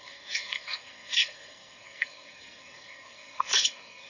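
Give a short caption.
Computer keyboard keys clicking.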